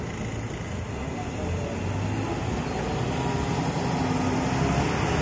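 Volvo B8R coach's rear-mounted diesel engine running as the bus drives past, growing louder as the engine end comes alongside.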